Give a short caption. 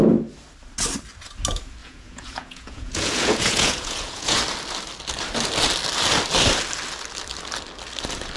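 A shipping box and packing material being handled: irregular knocks, bumps and scraping.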